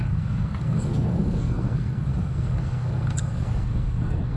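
Steady low drone of a party fishing boat's engine heard from the deck, with a couple of faint sharp clicks, one just after the start and one about three and a half seconds in.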